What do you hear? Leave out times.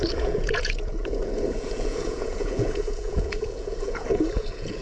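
Muffled underwater sound of sea water picked up by a submerged camera.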